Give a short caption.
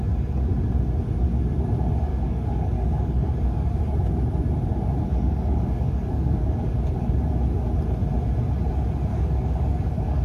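Airliner cabin noise on approach: a steady, unbroken rumble of engines and airflow, heaviest in the low range.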